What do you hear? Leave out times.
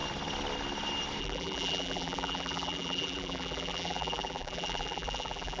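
PZL W-3 Sokol helicopter's twin turboshaft engines and main rotor running at take-off power as it lifts off and climbs away: a steady high turbine whine over the rotor noise.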